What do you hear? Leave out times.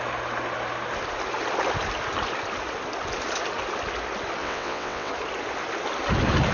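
Stream water running steadily, with a few dull thumps along the way.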